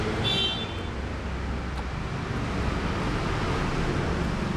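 Steady road traffic noise from passing vehicles, with a low rumble, and a short high-pitched tone under half a second in.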